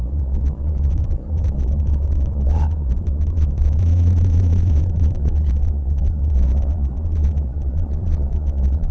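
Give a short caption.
Steady low rumble of a car on the move, heard from inside the cabin: road and wind noise.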